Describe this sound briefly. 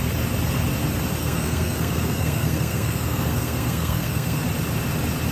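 Cascade-type plastic pelletizing line with two extruders running: a loud, steady machine drone with a low hum and a faint high whine.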